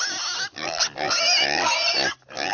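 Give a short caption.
African wild dogs twittering in quick, high, bird-like chirps.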